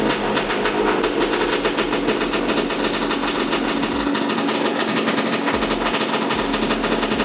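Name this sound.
scooter engine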